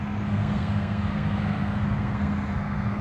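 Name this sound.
vehicle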